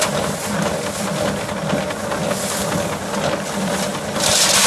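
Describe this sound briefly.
Small powered rice thresher running steadily with a constant hum.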